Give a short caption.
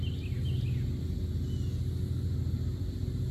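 Small birds chirping in short, quick calls, scattered throughout, over a steady low rumble of wind on the microphone.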